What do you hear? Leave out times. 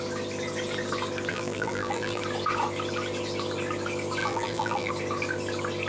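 Aquarium filter running: water trickling and dripping with scattered small bubbling plinks over a steady electric hum.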